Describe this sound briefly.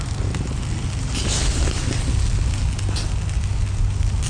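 Pork intestine pieces sizzling and crackling on a wire grill basket over charcoal, with light clicks of metal tongs and the wire basket being handled.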